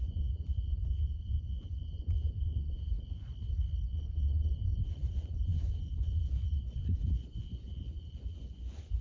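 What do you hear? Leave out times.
Insects chirping in a steady, fast pulsing trill, over a low, uneven rumble. Scattered soft clicks and knocks.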